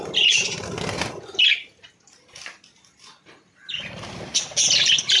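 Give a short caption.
A flock of budgerigars chirping and chattering in short bursts.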